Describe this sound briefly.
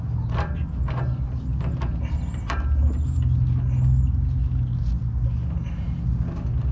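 Short metal clicks and rattles of a steel roller chain being handled and fitted over the sprockets of a tiller's chain case, over a steady low rumble.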